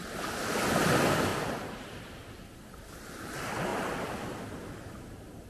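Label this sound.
sea waves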